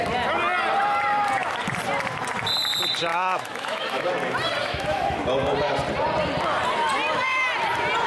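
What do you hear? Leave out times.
Basketball sneakers squeaking repeatedly on a hardwood gym floor during play.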